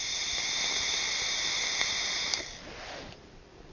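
Pipe-shaped e-cigarette hissing steadily as air is drawn through it in one long pull, which stops about two and a half seconds in. A softer breath follows as the vapour is blown out.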